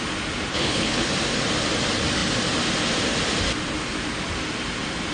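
Steady rushing cockpit noise of a Boeing 777F standing on the ground with both engines running at idle, air-conditioning airflow mixed with engine noise. The hiss grows brighter about a second in and drops back near four seconds.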